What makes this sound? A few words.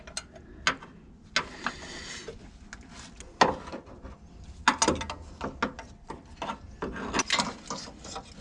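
power tool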